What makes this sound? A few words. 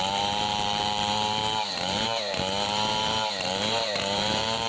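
chainsaw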